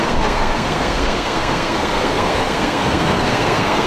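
Surf breaking and washing up a sandy beach as a steady rush, with wind rumbling on the microphone, strongest in the first second or so.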